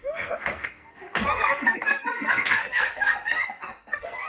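Several people laughing hard together, with a few sharp smacks in the first second and a half.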